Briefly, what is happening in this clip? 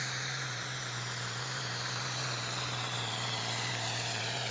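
International 1066 tractor's diesel engine running flat out under heavy load as it drags a pulling sled, its pitch dropping in steps as it lugs down.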